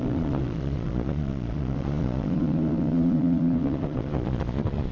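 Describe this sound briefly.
Jet boat engine running under way, its pitch dipping and coming back up several times as the throttle is eased and reopened through the rapids. Wind buffets the microphone throughout.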